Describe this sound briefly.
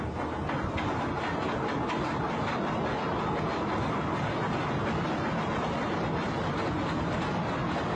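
Ship's anchor chain running out uncontrolled over the windlass gypsy after coming loose during anchoring.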